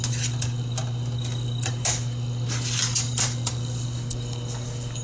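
Plastic clicking and clatter from a laptop's optical drive tray as a driver disc is loaded and the tray pushed shut: a handful of sharp clicks, bunched together about two and a half to three and a half seconds in. A steady low hum runs underneath.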